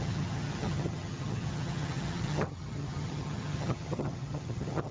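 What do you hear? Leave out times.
The single diesel engine of a 34-foot Luhrs sportfishing boat running under way, a steady low drone over water and wind noise.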